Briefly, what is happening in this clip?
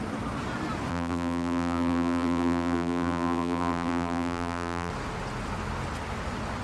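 Steady city traffic rumble.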